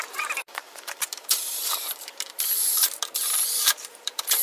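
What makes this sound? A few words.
impact wrench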